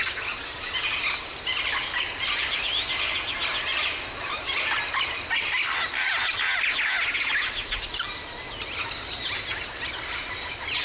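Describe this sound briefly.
Small songbirds chirping and singing, many short calls overlapping, with fast rattling trills now and then, over a faint outdoor hiss.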